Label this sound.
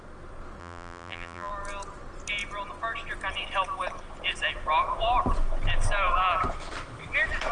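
voice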